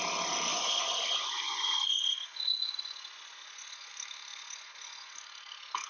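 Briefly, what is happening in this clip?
Shopsmith Mark V running with a hollow chisel mortising attachment, the auger bit spinning inside the chisel as it is pressed into wood with the stock quill handle.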